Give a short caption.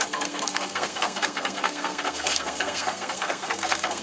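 Belt-driven tobacco sewing machine running, its stitching mechanism clattering fast and evenly as it sews fresh tobacco leaves onto string for drying.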